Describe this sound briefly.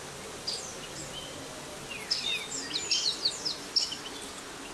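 Rats squeaking.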